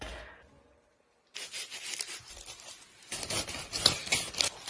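A brief scrape as a large metal lid is set on a stone oven, then dense crackling and tearing as a knife carves through a crisp-skinned roast bird lying on crinkling foil.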